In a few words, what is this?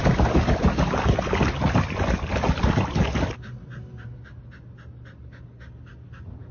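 water splashing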